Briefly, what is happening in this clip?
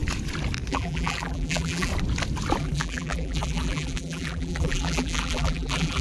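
Feet wading through shallow seawater: a quick, uneven run of splashes and sloshes, over a low rumble of wind on the microphone.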